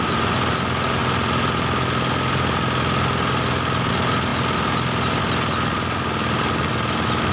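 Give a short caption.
Engine-driven rice threshing machine running steadily, its small engine and spinning threshing drum making a constant drone with a steady high hum over it, while bundles of rice stalks are fed in.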